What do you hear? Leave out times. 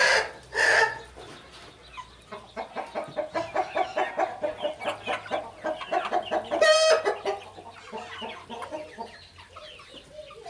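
Chicken flock clucking, a mix of young birds and older hens.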